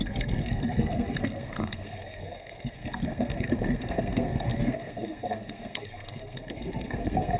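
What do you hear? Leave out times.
Scuba regulator exhalations heard underwater.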